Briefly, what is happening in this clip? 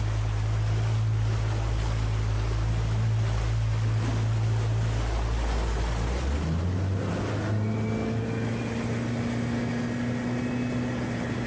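Mercury 115 Pro XS outboard motor running at speed, with rushing water from the hull and wake and wind on the microphone.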